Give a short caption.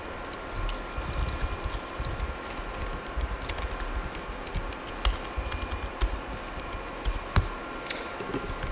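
Typing on a computer keyboard.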